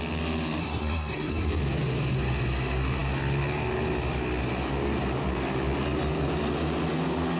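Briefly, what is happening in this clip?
Several speedway bikes racing flat out, their 500cc single-cylinder methanol-fuelled engines running loud and continuous, the pitch rising and falling as the riders go through the bends and down the straights.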